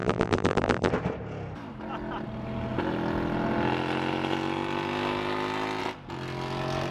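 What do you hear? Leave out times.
Engines revving and accelerating hard, heard from inside a car cabin while following a sport motorcycle: repeated rising pulls with steady cruising stretches between them.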